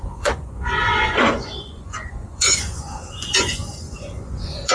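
A steel spatula and a metal box grater clicking and knocking against a flat steel griddle, about five sharp separate strikes, as an omelette is worked on the griddle.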